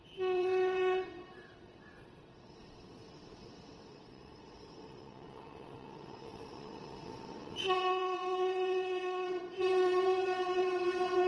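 Indian Railways electric locomotive horn: a short blast about half a second in, then two long blasts with a brief break between them from about seven and a half seconds in. Under the horn, the rumble of the approaching train rises as it runs into the station and passes.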